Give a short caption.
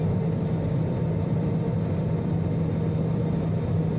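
Steady cabin noise of a Jetstar Asia Airbus A320 on its descent: a low rumble of jet engines and airflow with faint steady hums on top, unchanged throughout.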